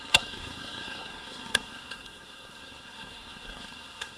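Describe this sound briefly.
Enduro dirt bike engine running at low revs as it rides over a rocky trail.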